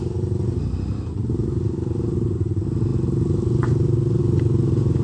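Street-bike motorcycle engine running steadily, with two short clicks past the middle.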